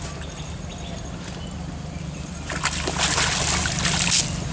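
Water splashing and streaming off a cast net's mesh as it is hauled out of a pond. It starts a little past halfway and ends in one sharp, loud splash near the end.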